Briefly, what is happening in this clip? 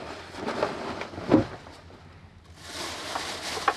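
Rustling and crinkling of plastic bags and a backpack being unpacked by hand.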